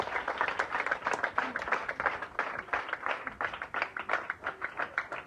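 A group of children clapping, a fast, fairly faint run of many overlapping hand claps.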